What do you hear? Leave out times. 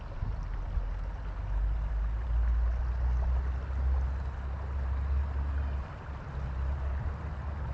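A shallow river running over stones: a steady rush of water.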